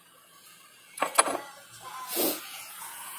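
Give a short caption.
A few clicks and knocks.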